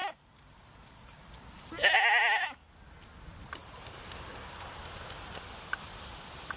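Goat bleating twice, close by, each bleat about a second long with a quavering pitch.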